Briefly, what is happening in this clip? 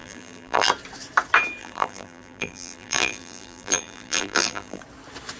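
Scattered metallic clinks and clatters of a small cut steel tab and tools being handled, several with a brief ring, over a faint steady hum.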